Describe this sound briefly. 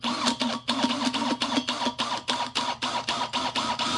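Power drill boring a hole through the centre of an aluminium bowl on a wood block, the bit biting into the metal.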